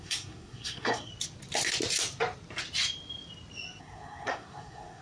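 Scattered small clicks and taps from hands handling a circuit board and tools, irregular, with a quick cluster of them about two seconds in.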